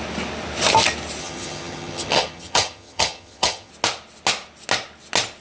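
Eight sharp strikes on the metal housing of a John Deere radial piston hydraulic pump, evenly spaced at a little over two a second, each dying away fast, after a short clatter about half a second in.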